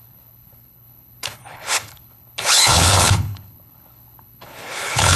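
Cordless drill-driver in hybrid mode driving a long screw into pine in short bursts: two brief blips, then two louder runs of about a second each with a whine.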